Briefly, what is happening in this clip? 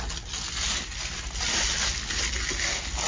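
Clear plastic wrapping crinkling and rustling as a roll of thermal printer tape is handled and unwrapped.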